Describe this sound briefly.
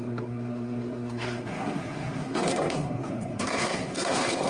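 Hook-setting machine pressing lace hooks into a leather boot upper: a steady motor hum.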